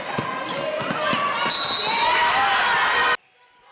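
Basketball game sound from the court: a ball bouncing on the hardwood amid crowd noise. The crowd noise swells loud in the second half and cuts off suddenly a little over three seconds in.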